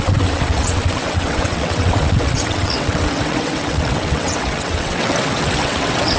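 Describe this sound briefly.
Steady rush of flowing stream water, with scattered brief, high-pitched chirps from a sunbird.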